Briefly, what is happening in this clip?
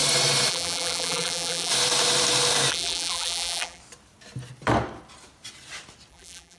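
Festool drill boring through cured epoxy resin set in a wood slab: the drill runs steadily with the bit cutting.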